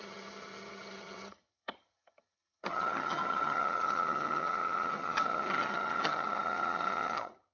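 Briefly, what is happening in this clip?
Espresso machine running in several separate short takes, each starting and stopping abruptly with silence between. Some takes carry a steady high whine over the noise.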